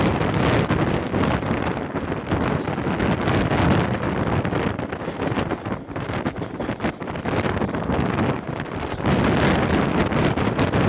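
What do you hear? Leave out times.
Wind buffeting a microphone held out of the window of a moving steam-hauled train, over the running noise of the train, the level surging and dipping.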